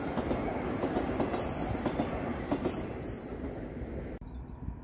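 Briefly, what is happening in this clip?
A metro train runs past on a curving open-air track, its wheels clattering and squealing.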